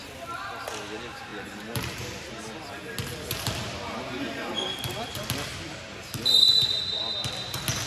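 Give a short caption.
Players' voices and calls echoing in a large gymnasium, with a volleyball bouncing several times on the hard court floor and a few short high squeaks.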